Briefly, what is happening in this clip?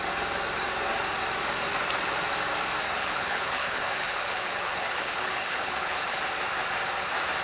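BMW R 1200 RT's boxer twin engine started after two short blips.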